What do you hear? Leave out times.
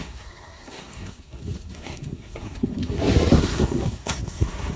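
Handling noise: jacket fabric rubbing and brushing over the phone's microphone as it is moved.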